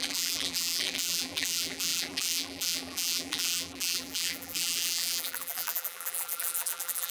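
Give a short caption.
Aerosol can of heat-resistant engine enamel spray paint.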